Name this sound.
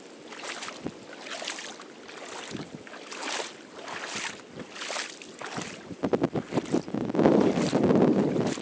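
footsteps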